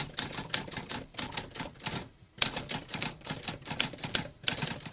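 Typewriter typing: a quick, uneven run of key strikes, with a brief pause a little over two seconds in, then cutting off suddenly near the end.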